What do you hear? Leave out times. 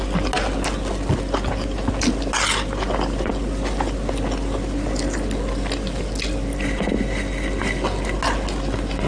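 Close-up eating sounds: chewing rice and crunchy cucumber-and-onion salad, with a metal spoon clicking and scraping on a metal platter.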